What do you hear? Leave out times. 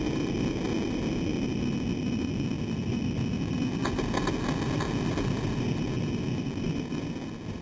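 Several die-cast Hot Wheels cars rolling down a six-lane plastic raceway.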